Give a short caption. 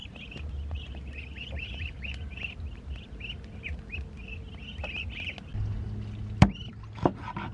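Ducklings peeping in a steady stream of high, rapid calls, with duck calls mixed in and a few scattered sharp knocks like a knife chopping on a wooden board.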